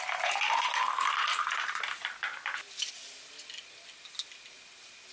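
Watermelon juice pouring from a hollowed-out melon into a tall glass over ice cubes, splashing and clinking, its pitch rising as the glass fills, for about three seconds. Then a few light clinks of ice against the glass as it is stirred with a straw.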